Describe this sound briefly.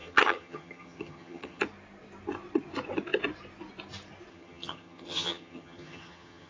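Metal spoon scraping and scooping marrow from inside a large roasted beef bone, in bursts of quick scrapes and clicks.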